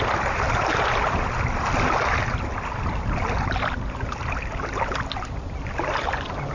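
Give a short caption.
Shallow rocky stream rushing and gurgling over stones, a steady wash of water with uneven surges.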